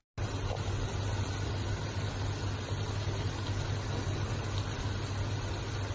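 Callaloo steaming down in a pot, giving a steady hiss over a low hum that starts abruptly just after the start.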